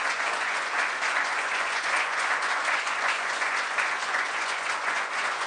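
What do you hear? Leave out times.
A large seated audience applauding steadily.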